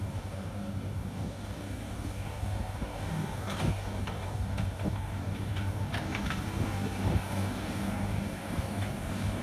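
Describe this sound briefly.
Skid steer loader's engine running without a break, its pitch and loudness rising and falling a little as the machine is driven and worked.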